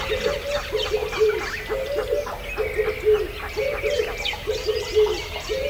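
Animal calls: short, low calls repeating in quick clusters of two to four, with thin high bird chirps scattered above them.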